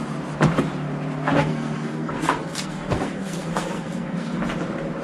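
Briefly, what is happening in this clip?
Irregular footsteps on dry, rough ground.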